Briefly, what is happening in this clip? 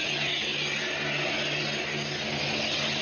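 Self-service car wash foam brush wand spraying soapy water, a steady hiss over the constant hum of the wash bay's pump motor.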